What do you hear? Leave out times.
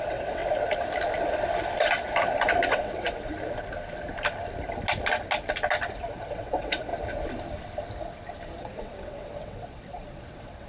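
Underwater pool sound.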